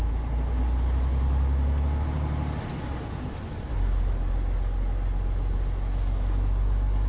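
Articulated lorry's diesel engine running as it drives, a steady low rumble heard from inside the cab. The rumble drops away briefly about halfway through, then picks up again.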